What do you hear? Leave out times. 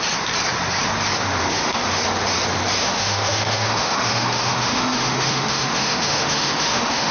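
Aerosol spray paint can spraying paint.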